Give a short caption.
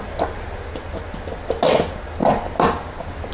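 Light clicks and knocks of 3D-printed plastic tripod parts and small metal pivot pins being handled and pushed together by hand. They come in scattered clusters.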